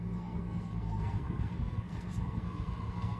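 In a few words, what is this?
engine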